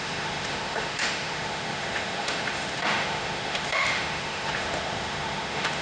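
Sparse, irregular metallic clicks and clinks from hand work on the shipping caging bolts of a self-adjusting truck clutch, about nine in all, the loudest a little past three and a half seconds in.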